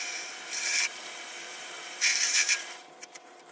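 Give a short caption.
Rasping scrape of a cutting tool on wood.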